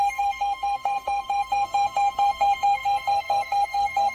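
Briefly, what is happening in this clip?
Midland weather radio sounding its tornado-warning alert.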